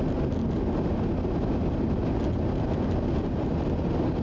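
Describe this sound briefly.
Steady road and tyre noise heard inside the cabin of a Mazda RX-8 cruising at expressway speed, with the engine running underneath.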